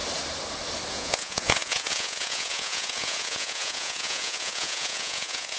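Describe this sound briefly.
Ground fountain firework going off.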